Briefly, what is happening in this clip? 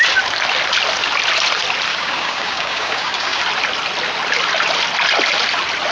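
A dog splashing as it wades through a shallow, pebbly creek, over the trickle of running water.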